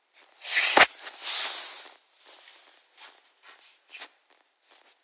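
A cat's claws scrabbling and scratching at stair carpet, with a sharp knock about half a second in and a louder scratchy rustle just after, then scattered light scratches.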